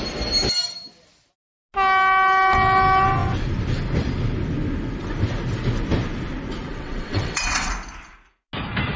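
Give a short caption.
Electric model train running on its track, a steady rattle and rumble of small wheels and motor as a diesel locomotive and its boxcars roll past.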